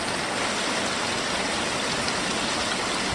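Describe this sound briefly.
Steady rushing of running water from a forest stream.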